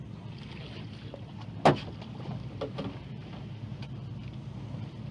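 Steady low rumble of a small fishing boat, with one sharp knock about two seconds in and two lighter knocks about a second later, from a landing net being worked against the boat's side.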